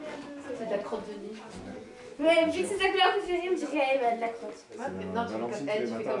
Lucé, France - Children playing during christmas time
During christmas time in Chadia's home, children are loudly playing.
28 December 2017, 21:00